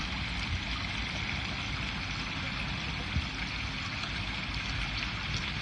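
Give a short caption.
Steady trickling of running water, with a low rumble underneath and an occasional faint tick.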